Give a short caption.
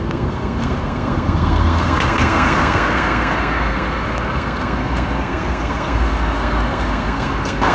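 Low rumble of a moving vehicle.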